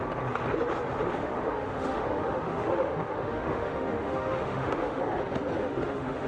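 Several racing jet skis running at speed, their engines blending into a steady, dense noise.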